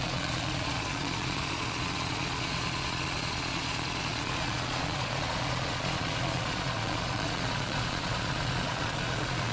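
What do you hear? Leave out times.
MV Agusta Brutale 920 inline-four motorcycle engine idling steadily, heard close to the bike.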